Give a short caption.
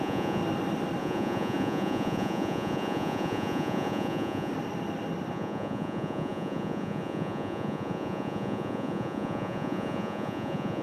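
Boeing 787-8's GEnx turbofan engines running at low power as the airliner taxies past: a steady rushing noise with high, steady whining tones.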